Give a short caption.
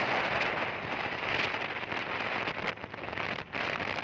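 Wind buffeting the microphone of a motorbike riding at speed on a highway: a loud, even rush with short dips, over the road and traffic noise of the ride.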